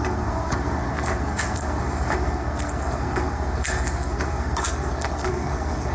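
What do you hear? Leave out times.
A series of light, irregularly spaced clicks.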